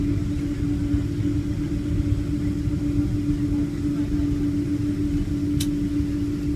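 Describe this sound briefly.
Jet airliner cabin noise during the landing rollout: a loud, steady low rumble from the wheels on the runway and the engines.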